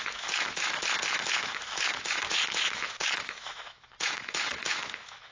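.22 rifle fired rapidly: a fast string of sharp shots, pausing briefly about three and a half seconds in, then a few more.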